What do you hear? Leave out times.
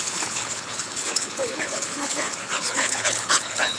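A dog panting: a quick run of soft breaths.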